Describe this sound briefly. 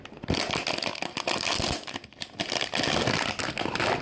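Silver foil wrapper of a Pop Mart blind-box figure crinkling in several bouts as it is pulled out and opened by hand.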